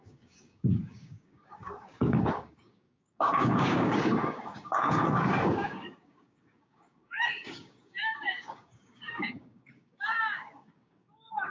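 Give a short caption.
Bowling balls thudding down onto a wooden lane.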